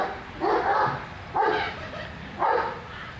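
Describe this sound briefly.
A dog barking repeatedly.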